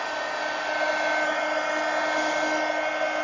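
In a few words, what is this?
hot-air dryer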